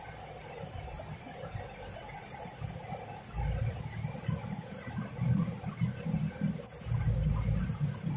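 Insects singing steadily in high continuous tones, one of them stopping about two and a half seconds in and starting again near the end, with an irregular low rumble in the second half.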